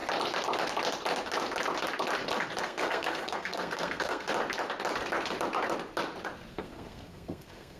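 Applause from a small group of people clapping their hands, dense and steady, thinning out and stopping about six and a half seconds in.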